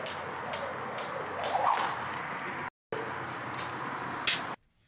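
Jump rope slapping the floor with each turn, a sharp tick about twice a second, with a short vocal sound about two seconds in. The sound drops out briefly near the middle, and a single loud sharp click comes near the end.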